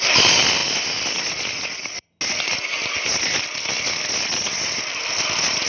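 Horror-film soundtrack holding a steady, dense, high buzzing hiss that cuts out for a moment about two seconds in.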